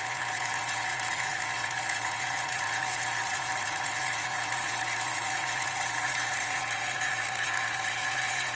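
Vacuum pump running steadily, drawing down a mini closed-loop extractor with both valves shut; a constant hum with a few steady higher tones.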